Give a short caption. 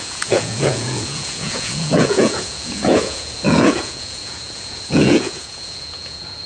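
Feral hogs calling.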